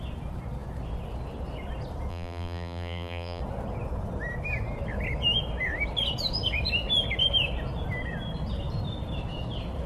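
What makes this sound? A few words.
songbird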